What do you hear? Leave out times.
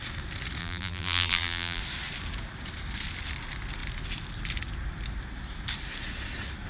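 Hailstones crunching as a hand scoops them out of a thick layer of hail on the road.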